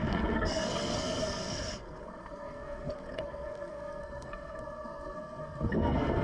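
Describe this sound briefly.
A scuba diver breathes through an Atomic regulator.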